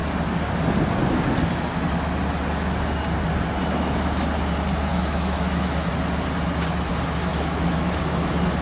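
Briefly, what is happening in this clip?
Stopped LIRR diesel push-pull train with a C3 bilevel cab car idling at a station platform: a steady low diesel hum throughout.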